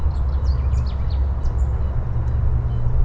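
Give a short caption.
The Bogotá river flowing as a steady rush under an uneven low rumble, with birds giving many short, high chirps above it.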